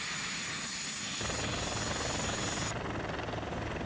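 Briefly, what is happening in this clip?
The turbofan of an L-39 Albatros jet trainer whines steadily as it taxis, its pitch shifting slightly a couple of times.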